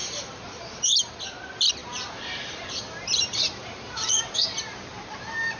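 Lorikeets calling: two loud, shrill screeches about one and two seconds in, followed by clusters of shorter, high chirps.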